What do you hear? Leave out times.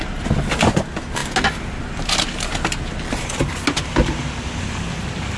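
Scattered knocks, clicks and rustles from a cardboard box and snack bags being handled and moved at a dumpster, over a steady low hum.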